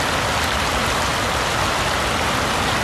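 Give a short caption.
Small forest creek running over stones and gravel, a steady rush of water.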